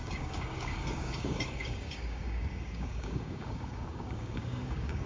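Railroad crossing bell ringing about four times a second, then stopping about two seconds in: the train has cleared and the gates are going up. After that comes a low rumble of cars driving over the crossing, with wind on the microphone.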